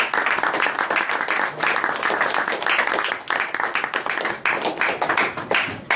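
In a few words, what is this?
applause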